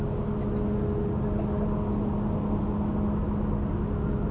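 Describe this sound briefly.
A ferry's engines running steadily at the dock: an even, low mechanical hum held at a few fixed pitches.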